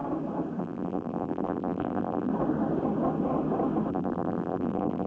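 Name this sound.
tram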